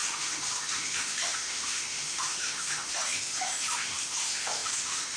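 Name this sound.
water splashing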